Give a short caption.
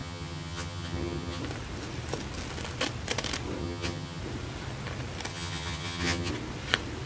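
Scissors snipping a turkey feather's vane to fletching shape.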